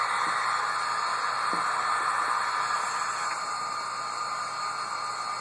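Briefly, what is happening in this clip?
Steam hiss from the TCS WOW Sound decoder in an HO-scale Bachmann 2-8-0, played through the model locomotive's small speaker.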